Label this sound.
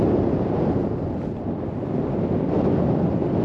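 wind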